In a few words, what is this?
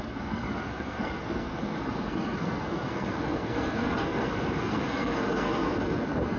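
subway train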